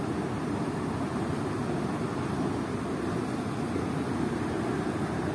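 Steady rush of turbulent water pouring through a river sluice gate, an unbroken low noise that doesn't change.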